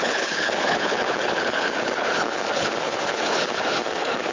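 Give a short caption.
Daytime fireworks battery firing continuously: dense crackling and bangs from coloured-smoke comets and shells.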